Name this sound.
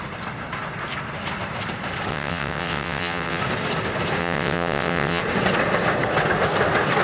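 steam locomotive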